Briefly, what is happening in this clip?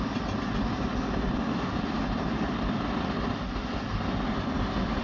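Wood lathe running with a handheld butane torch hissing against the spinning coconut-wood vase, scorching its surface.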